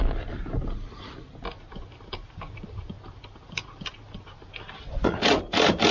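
Scraping and rubbing from handling parts around a car's floor, with scattered light clicks. About four and a half seconds in, a cordless impact driver starts running a bolt in short rapid bursts, about four a second, which is the loudest sound here.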